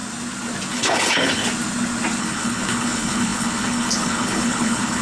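An electric plug pushed into an outlet, two quick knocks about half a second in, then a faint steady hum as the Master Crafters Swinging Girl clock's motor starts running.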